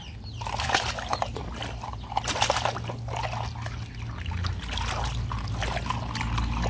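Muddy water splashing and sloshing as a plastic toy car is swished and scrubbed by hand in a shallow puddle. The splashes start about half a second in and go on in a quick, irregular stream.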